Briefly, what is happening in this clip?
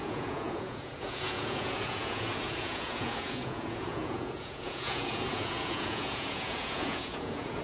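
Carpet extraction wand drawn over the carpet: a loud, steady hiss of spray and suction.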